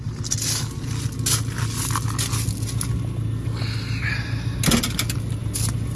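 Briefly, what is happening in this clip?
A steady low rumble.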